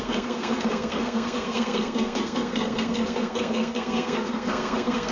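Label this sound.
drain snake machine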